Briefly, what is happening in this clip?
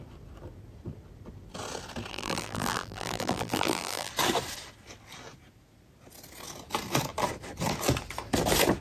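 Large scissors cutting through marbled paper.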